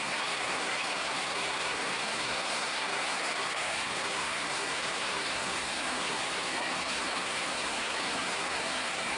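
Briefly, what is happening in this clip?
Steady rush of a shallow river flowing over stones.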